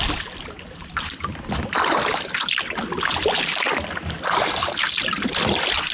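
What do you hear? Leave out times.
Kayak paddling on calm water.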